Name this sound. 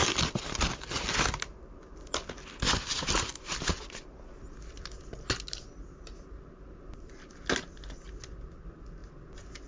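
packaging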